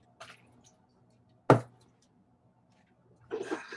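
A single sharp click a little before halfway, over a faint steady hum, with a short stretch of rustling, breathy noise near the end.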